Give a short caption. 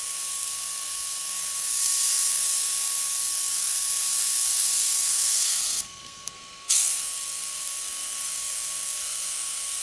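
Iwata HP-CS Eclipse gravity-feed airbrush spraying paint.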